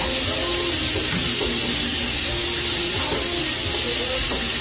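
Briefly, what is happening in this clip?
Pork chops frying in hot grease in a pan on an electric stove.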